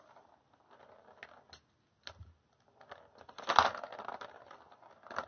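Scattered clicks and taps from a plastic ball-track cat toy as kittens paw at the track and the ball inside, with the loudest clatter about three and a half seconds in.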